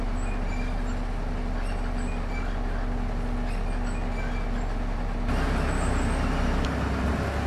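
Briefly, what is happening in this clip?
Volvo B7RLE bus's rear-mounted diesel engine running under way, heard from the rear seats of the passenger saloon, with light interior rattles.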